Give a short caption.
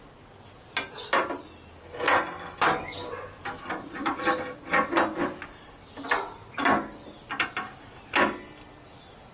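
Irregular metal clicks and clunks from the parts of a restored Suffolk Super Punch cylinder lawnmower being handled and worked.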